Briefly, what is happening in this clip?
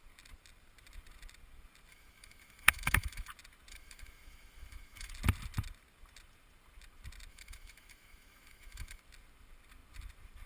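Bicycle riding over a dirt and gravel trail, heard from a camera mounted on the bike or rider: a steady low rumble from the tyres and wind on the microphone, with scattered rattles and knocks over bumps.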